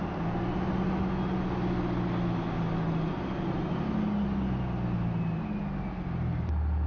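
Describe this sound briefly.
Cummins turbo-diesel in a Dodge Ram pickup, heard from inside the cab, pulling away from a stop.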